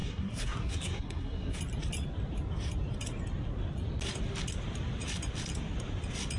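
Peeled raw ginger being sliced into long strips on a boti, a fixed upright curved blade: a run of sharp, irregular crisp clicks, a few each second, over steady low background noise.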